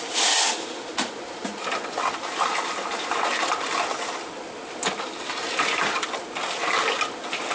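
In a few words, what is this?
spatula stirring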